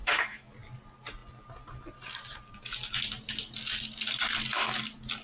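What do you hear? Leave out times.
Foil wrapper of a Panini Prizm football card pack being torn open and crinkled by hand.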